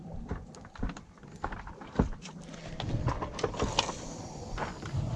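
Close handling noise as shrimp bait is threaded onto a fishing hook: irregular clicks and knocks, a few of them sharp, over a low steady hum.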